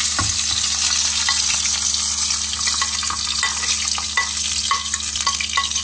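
Spicy Korean noodles sizzling in a frying pan on a gas burner, while a metal spoon clinks and scrapes against a small steel pan, scooping fried sausages onto them. The clinks come sharp and irregular over a steady frying hiss and a low hum.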